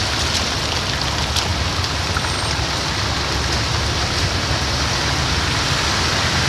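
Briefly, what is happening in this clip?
City traffic on a wet, slushy roadway: a steady hiss of car tyres on the wet road over a low rumble of slowly moving and idling engines.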